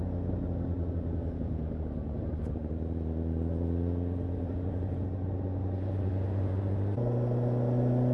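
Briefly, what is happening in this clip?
Suzuki GSR750's inline-four engine running under way.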